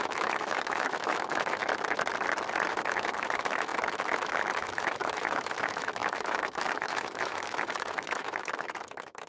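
Audience applauding: a steady patter of many hands clapping that dies away just before the end.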